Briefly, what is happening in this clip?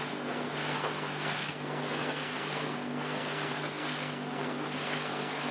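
A small motorboat's engine running at a steady speed under the hiss of water and wind rushing past, with a few brief knocks along the way.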